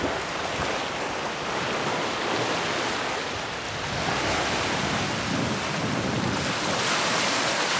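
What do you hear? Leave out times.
Small Lake Michigan waves washing onto a sand beach, a steady rushing noise that swells a few times, mixed with wind buffeting the microphone.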